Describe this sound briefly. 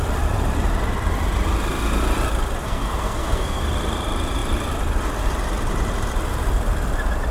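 Small single-cylinder Honda motorcycle engine running at low speed while filtering through slow city traffic, under a steady low rumble of road and wind noise, with the surrounding cars' traffic noise.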